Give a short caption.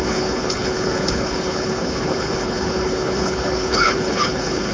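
Airbus A321neo turbofan engine at taxi idle, heard from inside the cabin: a steady rushing hum with one constant droning tone.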